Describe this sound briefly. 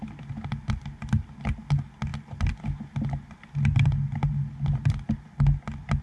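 Raindrops striking the plastic dome port of a GoPro Hero7: a dense, irregular patter of close taps, each with a dull low thud.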